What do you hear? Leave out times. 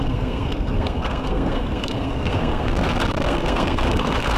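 Mountain bike rattling and knocking as it rides over a rocky singletrack, with many quick clicks and clanks from the bike and a steady noise of tyres and air.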